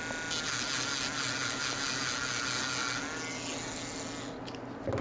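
Small handheld electric grinding pen (Mant D1) whirring with a thin whine. It spins up at the start and dies away about four and a half seconds in.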